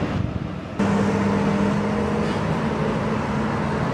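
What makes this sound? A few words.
car engine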